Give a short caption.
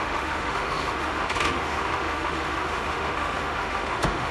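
A motor running steadily with a constant whine.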